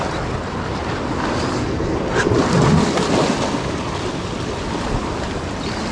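Ocean surf washing onto the shore, with wind buffeting the microphone; a wave swells up and breaks louder about two and a half seconds in.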